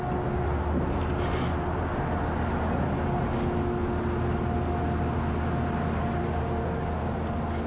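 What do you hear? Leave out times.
Peterbilt 389 semi truck running at highway speed while pulling a heavy oversize load: a steady, loud, low diesel drone with tyre and road noise.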